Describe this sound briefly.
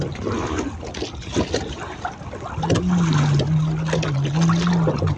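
Water splashing and slapping against the hulls of a Hobie sailing kayak with outrigger hulls as it moves through choppy water, with frequent sharp slaps. A low wavering hum comes and goes under it.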